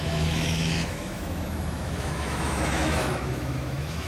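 Diesel tractor engines running steadily as tractors drive past, with a rushing swell of noise in the first second and a bigger one about three seconds in.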